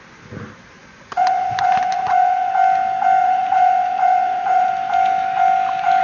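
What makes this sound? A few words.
level crossing alarm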